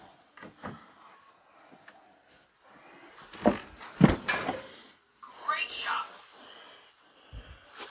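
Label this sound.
water tap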